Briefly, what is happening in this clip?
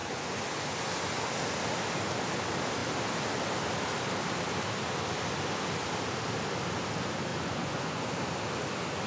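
Ocean surf breaking and washing up the beach in a steady rush.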